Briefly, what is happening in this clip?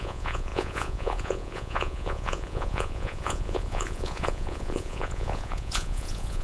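Close-miked eating sounds of biting into and chewing a baked whole slab of bacon, dense fine clicks throughout.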